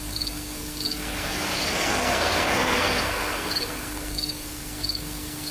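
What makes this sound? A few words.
cricket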